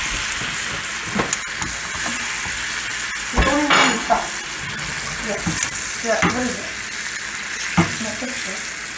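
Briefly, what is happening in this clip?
Floured chunks of raccoon meat sizzling in melted butter in a nonstick skillet.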